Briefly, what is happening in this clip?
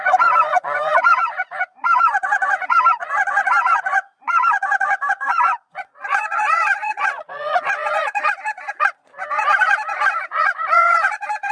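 A large flock of geese honking and calling, many voices overlapping almost without a break, with a few short lulls.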